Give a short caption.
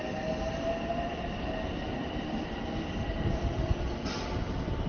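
JR West 227 series 'Red Wing' electric train pulling away from the station, its motors giving a whine that rises in pitch as it gathers speed.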